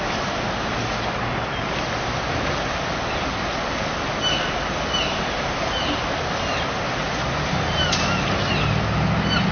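Steady rush of a fast mountain river. A few short high chirps sound in the middle, and a low hum of a passing vehicle builds in the last few seconds.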